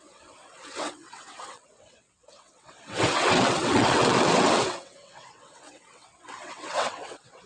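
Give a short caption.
Small sea waves washing and sloshing against a rock ledge in irregular surges.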